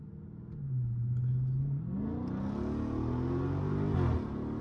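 Dodge Charger 392 Scat Pack's 6.4-litre HEMI V8, heard from inside the cabin. It runs at a low steady pitch for about two seconds, then revs up under hard acceleration. The pitch climbs, drops briefly at an upshift about four seconds in, and climbs again.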